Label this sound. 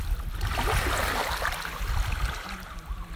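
water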